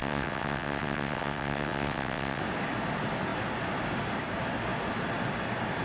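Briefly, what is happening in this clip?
Steady mechanical rumble and hum of running plant-room machinery around a large air-conditioning unit, even in level throughout, with a few faint clicks.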